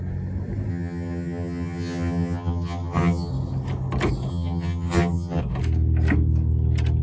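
A dirt bike being loaded onto a hitch-mounted motorcycle carrier: several sharp metal clanks and knocks over a steady low hum that shifts in pitch twice and stops near the end.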